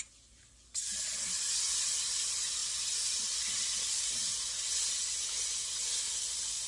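Milk poured into a hot butter-and-flour roux in a frying pan, setting off a sudden loud sizzle about half a second in that keeps hissing steadily.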